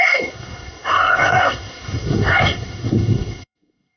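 A child's high-pitched voice shouting three drawn-out calls, each rising and then falling in pitch, as if calling someone across a garden. A low rumble runs under the last two calls, and the sound cuts off abruptly near the end.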